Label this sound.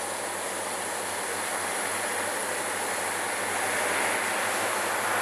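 diesel locomotive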